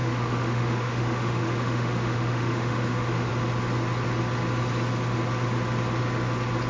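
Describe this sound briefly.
Steady low hum of a small electric motor running, with fainter steady tones above the drone.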